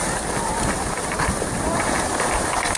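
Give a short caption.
Wind rushing over the microphone of a helmet camera, with the hiss of skis on snow, during a run downhill.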